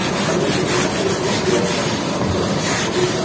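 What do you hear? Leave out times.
Hand-held whiteboard eraser being wiped across a whiteboard, a faint steady rubbing as the marker writing is cleared.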